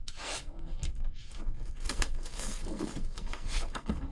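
Plastic shrink-wrap being cut and torn off a sealed trading-card box, crinkling and rustling, with many sharp clicks as the box is handled.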